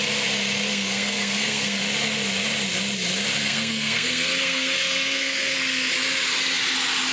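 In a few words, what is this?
diesel truck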